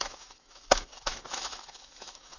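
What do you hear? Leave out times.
Plastic mailer and bubble wrap rustling and crinkling in short, scattered bursts as a package is cut open and the bubble-wrapped contents are pulled out and handled.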